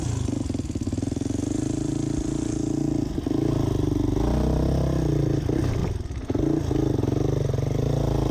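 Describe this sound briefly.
Enduro dirt bike engine running under load on a rough trail, the revs rising and falling with the throttle.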